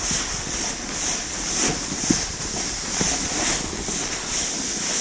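Snowboard sliding over groomed snow, its edge hissing and scraping in swells about every half second, with wind rumbling on the microphone and a couple of sharp knocks a little past the middle.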